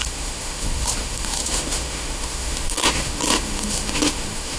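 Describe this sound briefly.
Crispy deep-fried, cornstarch-coated pasta noodles crunching as they are chewed: a run of faint, irregular crackly crunches.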